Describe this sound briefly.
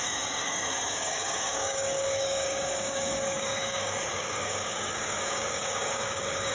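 Vacuum cleaner running steadily, its crevice tool sucking up live bed bugs and their shed skins along a wall and baseboard, with a thin whistle that comes and goes.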